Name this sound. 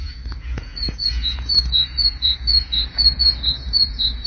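bird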